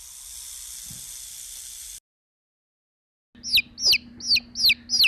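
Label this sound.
snake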